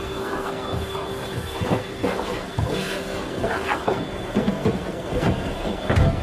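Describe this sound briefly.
Vacuum cleaner running with a steady whine while its hose sucks dust and lint out of the back of a tumble dryer.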